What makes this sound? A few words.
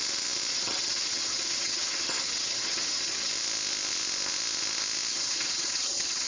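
welding arc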